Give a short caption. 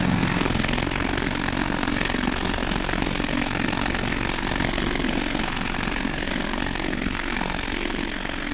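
Energizer portable generator starting up by itself on a power outage and running.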